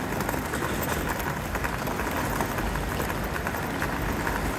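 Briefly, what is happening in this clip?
Steady urban station ambience: a constant low rumble and hiss of traffic and crowd, with no distinct events standing out.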